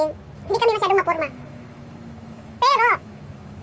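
One short high-pitched call about three seconds in, rising and then falling in pitch, set apart from the surrounding talk.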